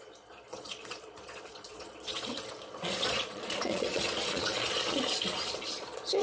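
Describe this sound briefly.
Kitchen tap running into a plastic sink basin while a wet cat is washed in it, with water splashing. The running water swells and drops back in several stretches.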